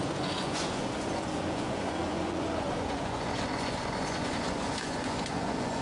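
Bus ride heard from inside the cabin: steady engine and road noise, with a couple of sharp rattles about a second in and again near the end.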